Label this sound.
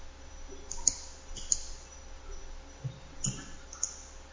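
computer mouse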